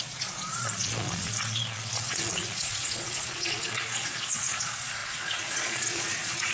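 Pakoda batter deep-frying in a kadai of hot oil: a steady sizzle with frequent sharp crackles and pops.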